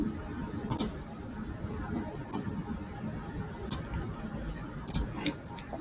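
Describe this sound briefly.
Sharp clicks of a computer pointing device at irregular intervals: about half a dozen.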